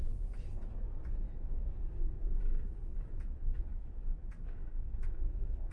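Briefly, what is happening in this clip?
Camper van rolling slowly over a gravel lane: a steady low engine and tyre rumble, with scattered irregular clicks and pops from the gravel under the tyres.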